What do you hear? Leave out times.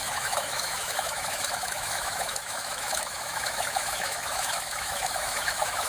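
Small shallow stream trickling and babbling over dirt and stones, a steady even rush of water.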